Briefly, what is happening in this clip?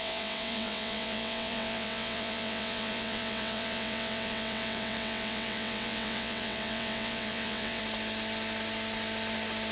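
Countertop blender motor starting up, its pitch rising briefly before settling into a steady run while it blends a thick homemade hair-treatment mixture.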